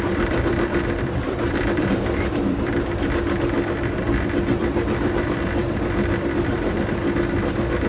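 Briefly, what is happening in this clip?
Amtrak Coast Starlight passenger car rolling along at speed, heard from inside the rear car: steady wheel-on-rail running noise with a constant low hum through it.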